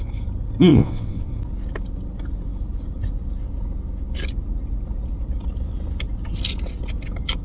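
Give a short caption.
Soft chewing of a Korean dumpling (mandu) with the mouth close to the microphone: small wet mouth clicks and smacks.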